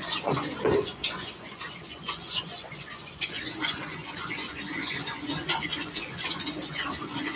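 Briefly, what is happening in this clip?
Kitchen tap running into a sink as hands are rinsed and washed.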